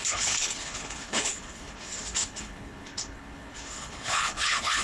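A hardcover book handled by hand: a few soft taps and rustles, then from about four seconds in a run of quick rubbing strokes, several a second, of hands brushing across the book.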